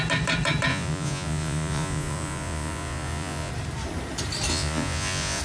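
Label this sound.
ladle and pot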